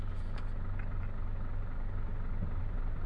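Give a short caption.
A truck's diesel engine idling steadily, heard from inside the cab.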